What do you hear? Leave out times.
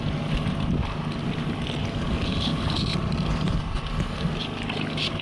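A boat engine running steadily under wind on the microphone, with scattered light knocks and rustles as a purse-seine net's float line and floats are hauled in by hand.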